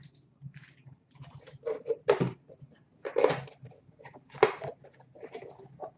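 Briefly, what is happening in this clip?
Trading cards and a cardboard card box being handled on a glass counter: irregular rustling and scraping with light taps and thumps.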